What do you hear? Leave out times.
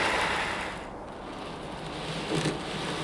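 Minitrains Brigadelok 009 narrow-gauge model locomotive running on a layout while hauling a loaded train of slate tipper wagons: a steady rushing rumble of the motor and the wheels on the track. It swells and fades several times as the train nears and moves away.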